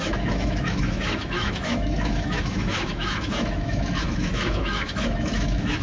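Juki pick-and-place machine running: a steady rushing hiss with rapid ticking as the placement head moves and places parts, and a short whine that recurs about every second and a half.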